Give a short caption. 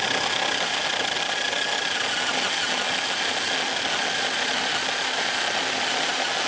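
Yard Force cordless mini chainsaw running at full speed and cutting steadily through an oak log: an even, unbroken cutting noise with a faint steady high tone from the motor and chain.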